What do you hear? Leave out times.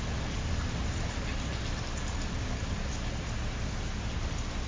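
Steady rain falling on wet pavement, with many individual drops ticking close by and a steady low hum of the city beneath.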